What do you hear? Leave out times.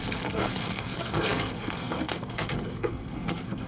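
Rustling of a plastic-bagged rug and cardboard as it is pulled out of a shipping box, with scattered clicks and taps, over a steady low hum.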